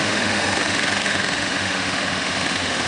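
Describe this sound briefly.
Light helicopter's engine and rotor running.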